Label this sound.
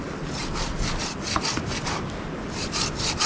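scraping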